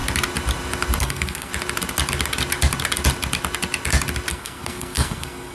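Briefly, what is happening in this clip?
Typing on a Keychron K7 low-profile mechanical keyboard with red linear switches: a rapid, continuous run of keystroke clacks.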